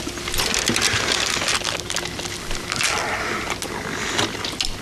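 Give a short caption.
Roasted bat wing being bitten and chewed: a string of short, crisp crunches and crackles at irregular intervals.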